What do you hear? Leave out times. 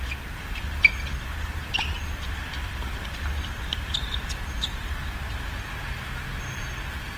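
Tennis ball struck by racket strings during a doubles rally.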